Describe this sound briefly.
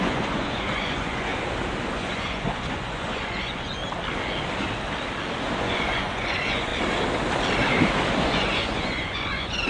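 Small waves washing against a rocky shore, with wind on the microphone.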